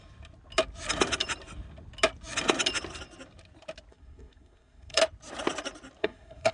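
Small outboard motor being pull-started by its recoil cord: about five hard pulls, each a sharp click and a short whirr of the engine cranking, with a longer pause midway. It never catches; the motor has failed and won't start.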